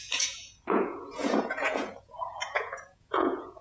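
Small clinks, clicks and short scrapes of an anodized aluminium flashlight (SUNWAYMAN V25C) being handled and its parts turned against each other over a plastic tray, in a string of separate light knocks with the strongest about half a second in.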